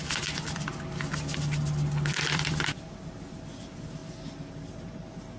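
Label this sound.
dough handling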